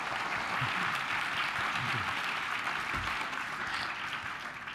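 Audience applauding: steady, dense clapping from a large seated crowd that fades out near the end.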